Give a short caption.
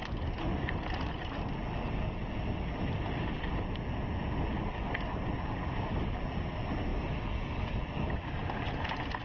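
Mountain bike rolling fast over dirt singletrack: a steady rumble of tyres on the trail with the frame and parts rattling over bumps, mixed with wind noise on the microphone.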